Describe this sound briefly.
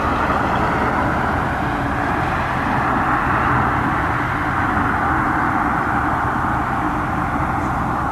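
Freight train of autorack car-carrier wagons rolling past at steady speed.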